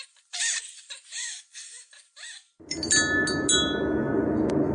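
Short, soft vocal sounds for about three seconds, then a steady low drone sets in with a few bright chime strikes ringing over it.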